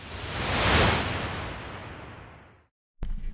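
A whoosh of noise that swells to a peak about half a second in and fades away over the next two seconds, with a faint falling whistle in it, followed by a moment of dead silence. Near the end, outdoor background noise with a low hum cuts in abruptly.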